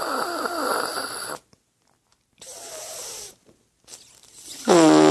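A person making odd, wordless vocal noises: a wavering squeaky sound in the first second and a half, a faint one around three seconds, and a louder, longer pitched noise in the last second.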